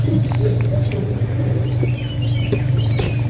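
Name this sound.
bird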